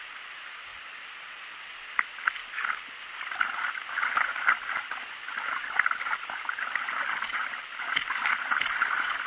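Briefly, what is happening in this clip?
Paddle strokes and water splashing around an inflatable stand-up paddleboard on a river. The playback is sped up eightfold, so the splashes run together into a faint, dense crackle.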